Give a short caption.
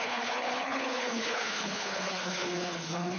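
Peugeot 208 R2 rally car's 1.6-litre four-cylinder engine running hard through a corner.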